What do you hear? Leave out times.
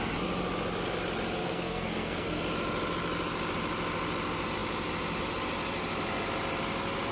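New Holland 640 tractor's diesel engine running steadily under load, driving a small wheat thresher by belt, with the thresher's drum and belts running along.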